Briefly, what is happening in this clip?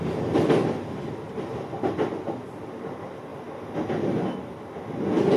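Sotetsu 12000 series electric train running at speed, heard from the driver's cab: a steady running noise with sharp clacks of the wheels over rail joints and points.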